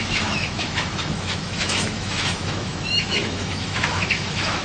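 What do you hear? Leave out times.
Soft, irregular footsteps of a person walking barefoot on a carpeted floor.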